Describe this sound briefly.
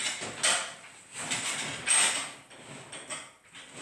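Fold-out table and its metal leg frame being set up by hand: irregular sliding and scraping with several sharp knocks.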